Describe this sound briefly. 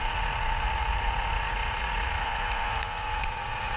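Racing go-kart engine running at high revs, heard from on board: one strong steady engine note whose pitch sags gently.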